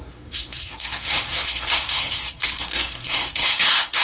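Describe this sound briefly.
Aluminium hair foils crinkling and crackling as they are folded around dyed strands and pressed flat against the head: an irregular run of sharp crackles with a couple of short pauses.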